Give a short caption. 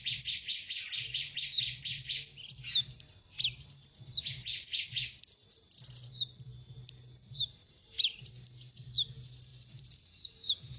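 Kolibri ninja sunbird singing.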